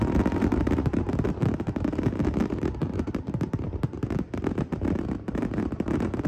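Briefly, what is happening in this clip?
Fireworks display in full barrage: many aerial shells bursting in rapid succession, a continuous run of bangs and crackling with no pause between them.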